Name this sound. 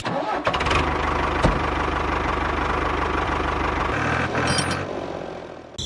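tractor engine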